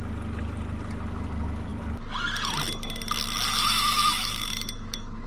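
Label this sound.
fishing reel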